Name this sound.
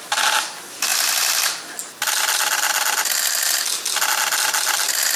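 camera shutter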